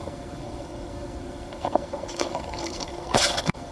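A small bluegill dropped back into the pond: one splash a little over three seconds in, after a few faint handling clicks, with a short sharp click just after the splash.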